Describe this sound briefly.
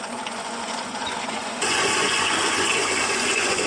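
Water running to refill the campervan's water supply.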